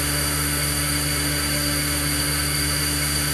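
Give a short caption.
Steady electrical mains hum with a stack of constant tones and a layer of hiss, unchanging throughout: noise picked up by the recording setup.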